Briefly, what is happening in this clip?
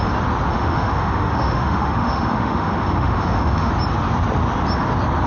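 Outdoor park ambience.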